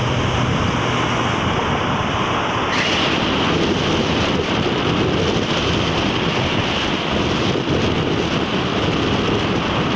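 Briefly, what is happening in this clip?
Vehicle engine running while driving up a mountain road, heard under heavy wind rushing on the microphone.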